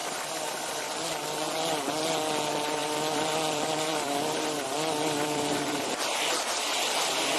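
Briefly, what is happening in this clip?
DJI Inspire 2 quadcopter's propellers and motors whining steadily in flight, heard close up from the camera it carries, with several tones that waver a little.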